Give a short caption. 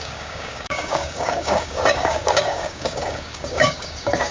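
Cooking at an open wood fire: scattered light clicks and knocks of a metal pot, lid and firewood being handled, over a faint steady background.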